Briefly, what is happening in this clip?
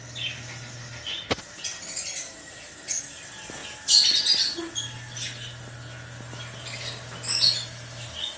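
Cockatiel chirping: a long run of short, high chirps, some coming in quick clusters.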